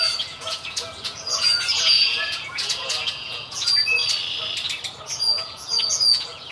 Bay Beach Wildlife Sanctuary, East Shore Drive, Green Bay, WI, USA - Bird Frenzy
Wisconsin, United States of America, 5 April 2013, 14:30